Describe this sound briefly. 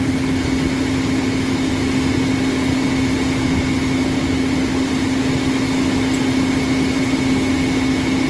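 Heavy-haulage truck's diesel engine running at a steady speed with a constant hum, driving the winch that hauls a Class 47 locomotive onto the low-loader trailer.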